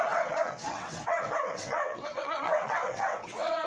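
A dog barking and yelping repeatedly, the barks coming close together in a fast, continuous string while it tussles with a goat.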